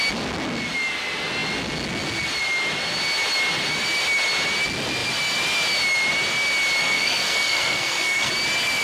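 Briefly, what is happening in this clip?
J79 turbojet of a jet-powered semi truck running: a loud, steady rush with a high whine that wavers slowly up and down in pitch.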